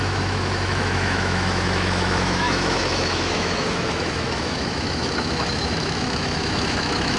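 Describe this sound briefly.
Vintage farm tractors driving past one after another, their engines running with a low, steady note that grows and fades as each one passes.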